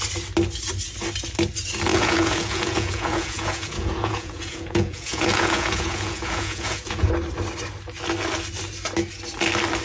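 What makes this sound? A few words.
gym chalk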